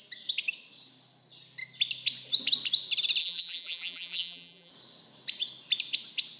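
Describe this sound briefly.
European goldfinch singing.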